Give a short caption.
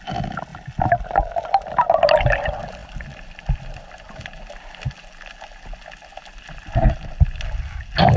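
Muffled underwater sound picked up through a diving camera's housing: scattered low thuds and knocks.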